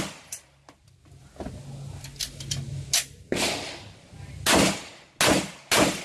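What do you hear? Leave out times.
Glock 41 Gen 4 .45 ACP pistol firing a string of shots.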